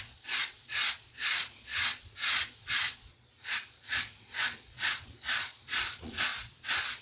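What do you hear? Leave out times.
Merkur 34C double-edge safety razor with a Voskhod blade cutting through two days' stubble under lather.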